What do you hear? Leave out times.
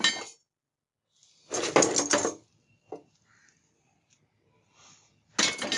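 Rusty scrap metal being rummaged through by hand: clanks, clinks and scrapes of tins, pipes and old tools knocking against each other, in five bursts with short silences between.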